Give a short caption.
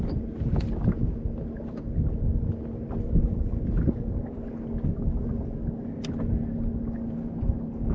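Wind buffeting the microphone on an open boat deck, over a steady low hum from the bow-mounted Lowrance Ghost electric trolling motor, with scattered small clicks and knocks.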